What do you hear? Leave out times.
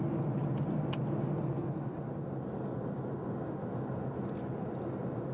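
Cabin noise of a Boeing 737-500 airliner on approach: a steady rush of its engines and the airflow.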